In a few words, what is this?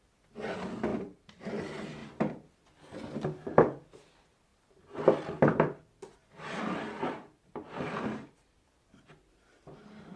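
cordless drill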